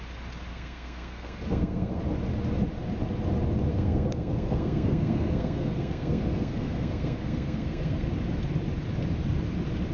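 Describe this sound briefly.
Steady rain falling.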